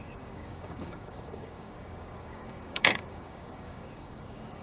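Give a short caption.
A fish being played and landed into a kayak.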